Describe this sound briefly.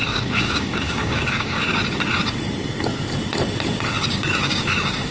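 A glass stirring rod scraping and lightly clinking round a porcelain dish as melted cocoa butter and bismuth subgallate are stirred together, in quick repeated strokes.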